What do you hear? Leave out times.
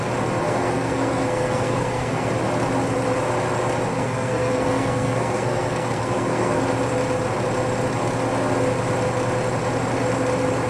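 South Bend 10K metal lathe running steadily while its cutting tool puts decorative grooves into a brass rod handle. A steady hum with a few fainter tones that fade in and out.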